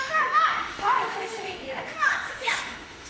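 Young performers' voices on stage, several talking and calling out, high-pitched and lively, heard from the audience in a large hall.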